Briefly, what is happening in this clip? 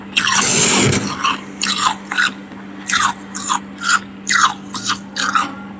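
Thick freezer frost being scraped and crunched.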